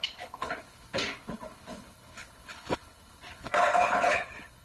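Kitchen handling sounds: a few faint taps and knocks, then a sudden loud clatter of metal cookware a little under a second long, near the end.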